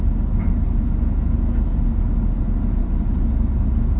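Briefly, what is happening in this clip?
Vehicle engine idling steadily, heard from inside the cab.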